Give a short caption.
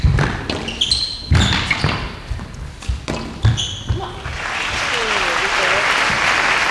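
Squash rally: the ball cracking off rackets and the walls, shoes squeaking on the court floor and the players breathing hard with the effort.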